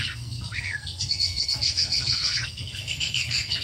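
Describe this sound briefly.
Many birds chirping and calling together in an aviary.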